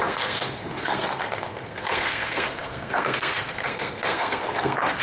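Pages of a glossy paper instruction booklet being turned and handled, giving a series of irregular rustles and crinkles.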